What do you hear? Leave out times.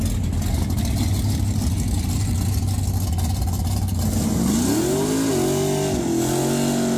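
OBS pickup drag truck's engine running loud and steady.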